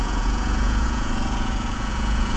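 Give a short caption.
Small gasoline engine of a walk-behind airless line striper running steadily.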